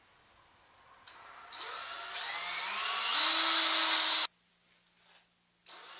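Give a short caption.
Power drill driving 3-inch exterior screws through a 2x4 rung into a 2x8 support.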